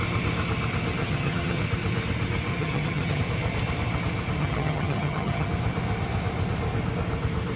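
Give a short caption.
An engine running steadily at an even speed, a constant low hum with a faint steady whine above it.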